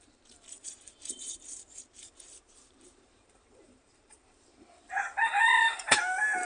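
A rooster crows once, a loud drawn-out call about five seconds in. Before it comes a run of soft, rasping scrapes, small fish being rubbed and scraped on a stone.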